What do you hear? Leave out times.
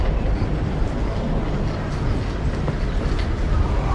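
Steady low rumble with an even hiss over it and a few faint clicks: outdoor background noise picked up while walking, with no single clear source.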